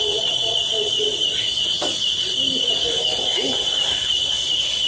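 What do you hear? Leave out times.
Night insects, crickets among them, chirring in a steady high chorus. Faint low murmurs and a few small clicks come through at times.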